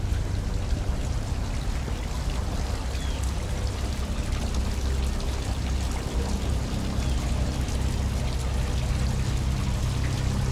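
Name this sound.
stream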